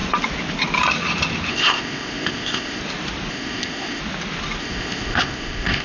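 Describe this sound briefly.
Firewood being split by hand with a blade struck by a wooden baton: sharp wooden knocks and cracks in quick clusters, with short pauses between them.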